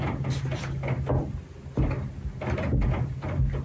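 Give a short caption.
Tarot deck being shuffled by hand.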